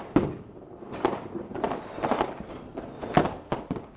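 Fireworks going off: about a dozen sharp bangs and cracks at uneven intervals, the loudest about three and a half seconds in, over a steady background of more distant fireworks.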